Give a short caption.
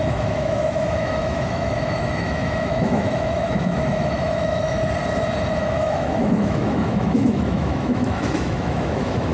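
JR West 223-series electric train running on the rails, with steady running noise and a motor whine that climbs slowly in pitch as the train gathers speed.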